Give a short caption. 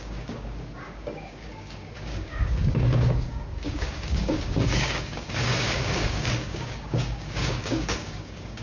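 Plastic bin and plastic bag handled while paper scraps are cleared off a wooden worktable.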